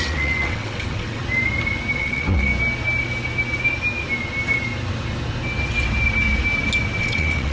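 A person whistling long, nearly steady high notes in a few drawn-out phrases with brief breaks, the pitch wavering only a little. A single knock sounds about two and a half seconds in.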